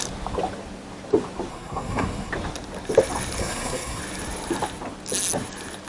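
A spinning reel being cranked by hand, with a few scattered sharp knocks and clicks from handling the rod in a small boat, over a steady low noise of wind and water.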